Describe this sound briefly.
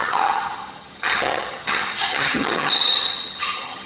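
Table tennis rallies: the celluloid-type ball clicking back and forth off the bats and the table in quick runs of sharp ticks.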